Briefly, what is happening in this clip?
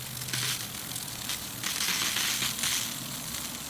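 Vintage Paul Zeyssolff Model B lawn sprinkler running: a steady hiss of its water spray, turning louder and uneven.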